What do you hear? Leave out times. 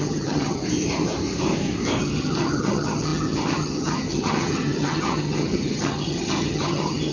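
A calico cat chewing dry food.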